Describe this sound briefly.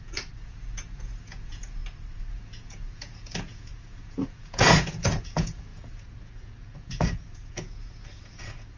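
Hand work on the refrigerator door with tools and small metal parts: scattered light clicks and clinks.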